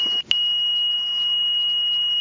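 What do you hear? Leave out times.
A steady high-pitched warning tone in the headset audio of a Robinson helicopter.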